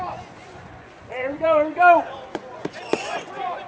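Distant voices calling out across an outdoor soccer field, with a few short shouts about halfway through. A couple of short, sharp knocks follow the shouts.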